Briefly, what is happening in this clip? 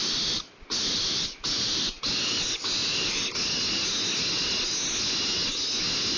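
Barn owl chicks hissing over and over: their raspy food-begging "snoring" calls, one hiss after another with short breaks in between.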